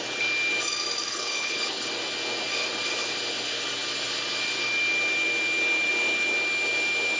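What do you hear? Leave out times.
Table saw running, its blade giving a steady high whine over the noise of the cut as purpleheart strips are fed through on a sled.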